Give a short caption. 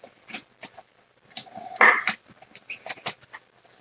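Trading cards and their plastic holders and packaging being handled on a table: scattered light clicks and rustles.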